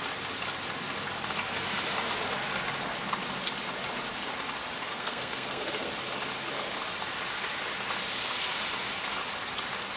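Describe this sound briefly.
Heavy rain pouring steadily, a dense hiss of rain on ground and plants.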